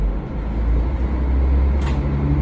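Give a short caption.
JR Hokkaido KiHa 201 series diesel railcar: after a quieter stretch with a few clicks.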